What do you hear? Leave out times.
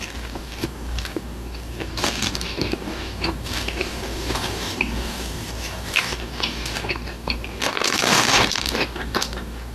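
Close-up eating sounds of a person biting and chewing a fast-food burger: crunching bites and small wet mouth clicks.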